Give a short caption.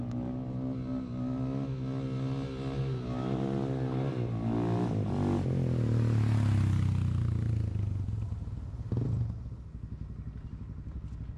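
Suzuki DR-Z400SM's single-cylinder four-stroke engine on a test ride after its first service. It revs up and down repeatedly as it accelerates through the gears, holds a steadier pitch for a while.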